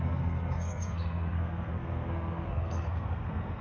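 A small bird gives several short, high chirps in the first second or so, over a steady low outdoor rumble.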